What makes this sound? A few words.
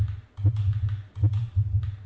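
computer keyboard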